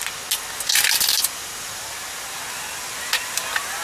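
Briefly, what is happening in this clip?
Copper pipe pieces and metal tools clink and knock on a workbench.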